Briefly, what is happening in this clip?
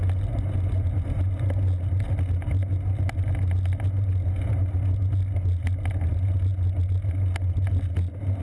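Steady low rumble of wind and road vibration picked up by a bicycle's seat-post-mounted camera while riding. The tyres are rolling over brick-paved and asphalt streets.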